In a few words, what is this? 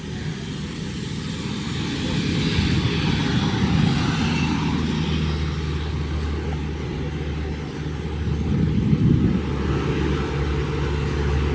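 jet airliner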